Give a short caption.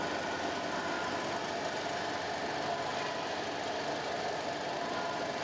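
Rotary vibrating screen sieve running under load, its vibration motor shaking the stacked stainless-steel screen decks. The noise is steady and even, with faint high tones, while powder sifts through and discharges by fineness.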